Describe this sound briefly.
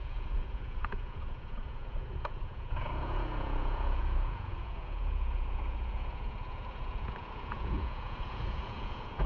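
Motorcycle engine running with a steady low rumble under an even rush of noise, broken by a few short knocks.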